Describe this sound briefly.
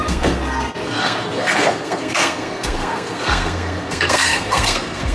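Kitchenware clinking and knocking: a handful of sharp clinks.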